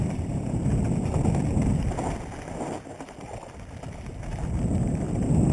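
Wind rushing over the microphone of a camera on a mountain bike moving along a dirt trail, mixed with the rumble of the ride. It eases about three seconds in and builds again near the end.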